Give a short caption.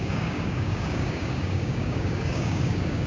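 Steady rush of a flooded river's fast brown current churning under a railway bridge, an even, unbroken noise.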